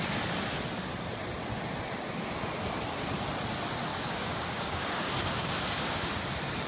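Small ocean waves breaking and washing up a sandy beach: a steady hiss of surf that swells louder twice, once at the start and again about five and a half seconds in.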